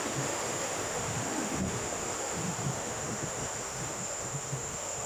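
Forest ambience: a steady, thin, high insect drone over an even hiss, with a single soft thump about one and a half seconds in.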